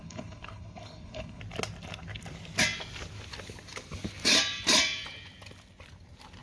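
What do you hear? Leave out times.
A dog eating wet food and kibble from a stainless steel bowl: soft wet chewing and smacking clicks.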